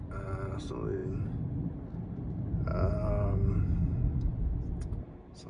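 Low, steady rumble of a car's engine and tyres heard from inside the cabin while driving, falling away sharply about five seconds in. A man's voice speaks briefly twice over it.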